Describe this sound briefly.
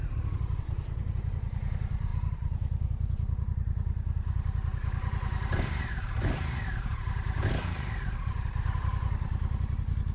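Honda Rebel 1100's 1084 cc parallel-twin engine idling at a standstill with a steady, pulsing exhaust rumble. Its pitch shifts briefly a couple of times early on, and a few sharp clicks and knocks come later.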